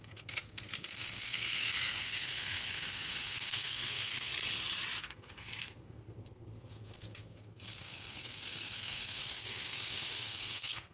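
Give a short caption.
Metallic transfer foil being peeled off a printed sheet: two long stretches of crackling hiss.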